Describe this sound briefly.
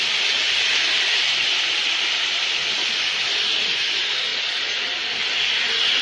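Steady hiss of rain falling on wet pavement.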